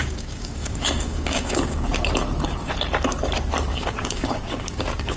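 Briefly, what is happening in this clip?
Close-miked biting and chewing of cheesy corn-topped pizza: soft bites into the crust and wet, sticky chewing with many small irregular clicks and crackles.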